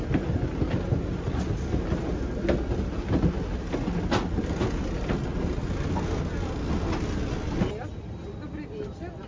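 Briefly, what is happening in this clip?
Loud outdoor airport apron noise with wind on the microphone and footsteps on the boarding stairs, scattered with sharp clicks and knocks.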